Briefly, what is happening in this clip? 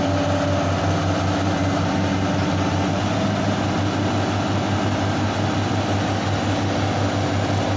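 Caterpillar 318CL crawler excavator's diesel engine running steadily as the machine digs.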